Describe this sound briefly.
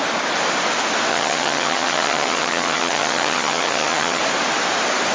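Whitewater rapids and a waterfall rushing, a steady, unbroken roar of water.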